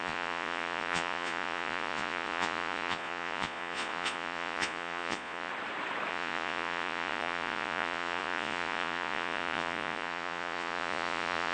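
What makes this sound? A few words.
river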